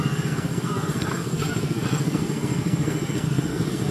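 A steady low rumble of an engine running, with faint short chirping calls over it.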